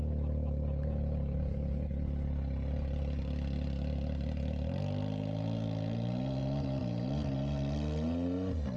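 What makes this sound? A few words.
UTV engine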